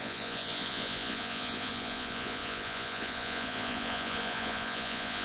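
Sawmill saw running steadily, a constant high-pitched whine over a dense, even machine hiss.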